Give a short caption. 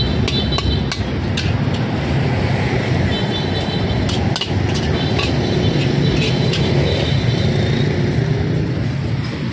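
Metal spatula scraping and knocking against a large steel wok as fried rice is scooped out into a styrofoam box, with many short clanks over a steady low rumble.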